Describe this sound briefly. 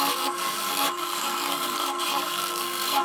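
Electric wood lathe motor running steadily while a turning tool cuts the inside of a spinning wooden bowl: a continuous scraping rasp with frequent irregular ticks and knocks.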